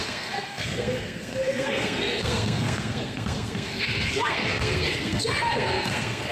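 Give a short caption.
Basketball being dribbled on a hardwood gym floor and sneakers squeaking as players run and cut, with voices calling around the hall.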